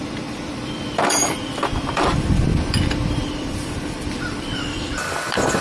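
Metal hand tools clinking and knocking against a diesel injection pump as a fitting is worked off it: a few sharp clinks, the loudest about half a second in, another pair about one and a half seconds in and one more near the end.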